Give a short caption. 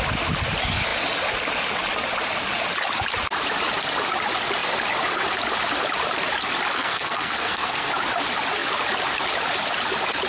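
Shallow stream running over rocks.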